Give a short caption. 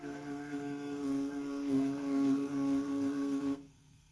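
EZ Dagger V2 short pen rotary tattoo machine running with a steady electric motor hum.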